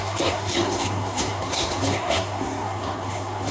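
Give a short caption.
Knife tip scraping the skin off a fresh ginger root.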